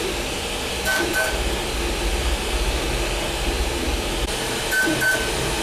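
Flsun Super Racer delta 3D printer running a print: a steady, quiet fan and motion hum, broken three times by a pair of short, high chirps from the Bowden extruder's motor as it retracts the filament.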